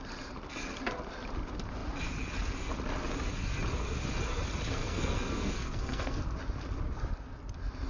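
Wind buffeting the microphone of a mountain bike riding a dirt singletrack, with a steady low rumble and scattered clicks and knocks from the bike on the trail.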